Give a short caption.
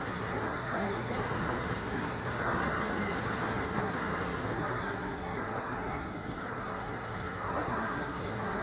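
Bixler foam RC plane's electric pusher motor and propeller running steadily in flight, a constant drone over a rush of air noise, heard from on board.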